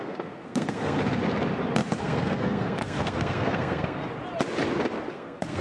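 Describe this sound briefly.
Daytime aerial fireworks.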